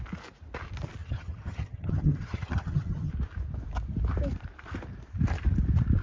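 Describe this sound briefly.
Footsteps of people walking on a gravelly, rocky trail: irregular steps on grit and stone, with repeated low rumbling noise underneath.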